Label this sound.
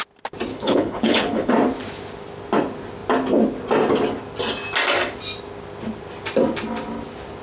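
metal parts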